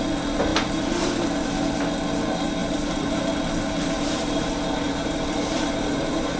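A steady, low mechanical hum, like a motor running, with a faint click about half a second in.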